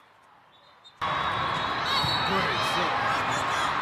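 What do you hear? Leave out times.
Volleyball hall ambience: a crowd of voices chattering and calling in a large, echoing hall, with ball contacts from the rally on court.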